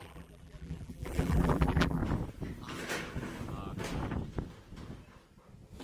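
Indistinct background voices of people talking, loudest in the middle, with a couple of sharp clicks.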